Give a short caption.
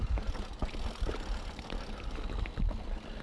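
Mountain bike rolling over rocky dirt singletrack: tyres crunching on stones and grit, with frequent sharp clicks and rattles from the bike and a low rumble underneath.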